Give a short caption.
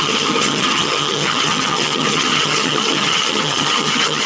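Stream water flowing and splashing over rocks, a steady rush.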